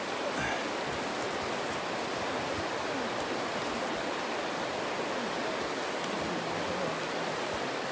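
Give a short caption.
Steady, even rushing of the Tedori River flowing through the snowy gorge.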